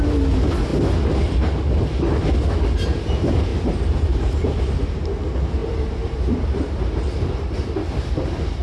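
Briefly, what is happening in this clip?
Hankyu commuter train heard from inside the car as it pulls alongside a platform: a steady low rumble with wheel clatter over rail joints.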